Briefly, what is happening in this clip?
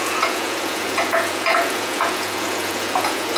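Mutton gravy sizzling steadily in a metal pan on a low flame.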